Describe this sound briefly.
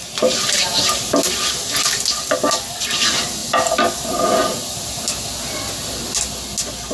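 Cumin seeds and a bay leaf sizzling in hot oil in a non-stick pan, stirred with a wooden spatula, with frequent irregular sharp clicks and taps over a faint hiss.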